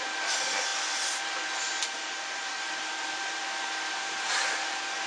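A steady mechanical whir and hiss with faint steady whines inside it, and a single sharp slap of hand on hand about two seconds in.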